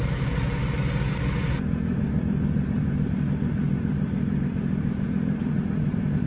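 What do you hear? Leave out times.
Fishing boat's engine running steadily at sea.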